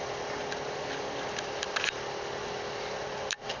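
Handheld camcorder handling noise: a faint steady hum and hiss, a cluster of sharp clicks about halfway through, and a louder click shortly before the end.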